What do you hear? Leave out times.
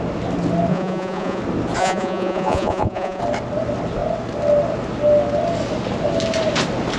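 A pile of dry pine needles burning in a metal fire pit, crackling with scattered sharp pops.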